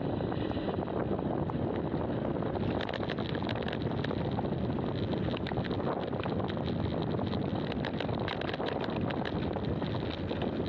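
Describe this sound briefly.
Wind buffeting an action camera's microphone on a moving bicycle, with steady tyre rumble on a rough lane surface and frequent clusters of rattling clicks as the bike goes over bumps.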